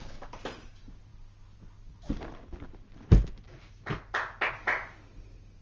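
A hard-shell suitcase being packed and shut on a bed: handling knocks and the rustle of clothes, then a dull thump about three seconds in as the lid closes, followed by a few short scraping sounds.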